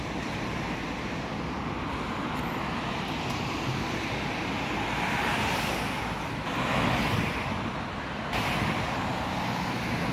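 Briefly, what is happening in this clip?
Road traffic on a multi-lane street: cars passing.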